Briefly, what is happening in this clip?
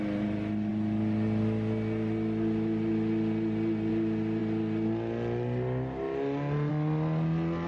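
Supercharged Kawasaki Ninja H2 superbike engine making a full-throttle power run on a chassis dyno.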